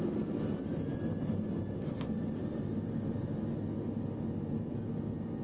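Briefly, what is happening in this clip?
Boeing 737-800's CFM56 jet engines heard from inside the passenger cabin as the airliner rolls along the runway.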